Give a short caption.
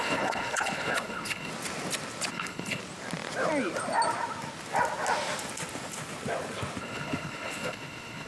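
Hoofbeats of a young Quarter Horse colt, an irregular series of clip-clops.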